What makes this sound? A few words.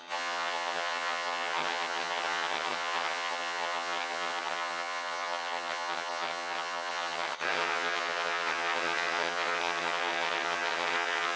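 river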